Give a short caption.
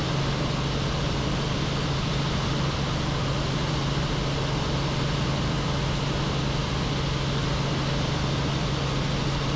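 Helicopter in flight, a steady loud drone with a strong low hum that does not change.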